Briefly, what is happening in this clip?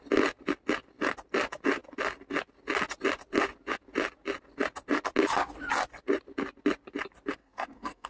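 Close-up chewing of charcoal chunks.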